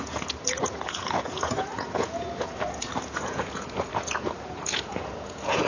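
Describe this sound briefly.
Eating by hand: fingers mixing and squishing rice and dal on a steel plate, and close-up chewing. Small clicky mouth and food noises run throughout, with a few louder bursts.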